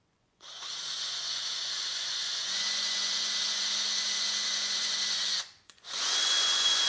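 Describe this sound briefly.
Electric drill drilling holes in aluminium extrusion profiles, running in two pairs of bursts.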